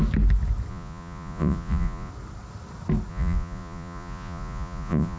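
A handful of sharp knocks and taps, mostly in pairs about a second and a half apart, like things being handled or set down on a wooden table.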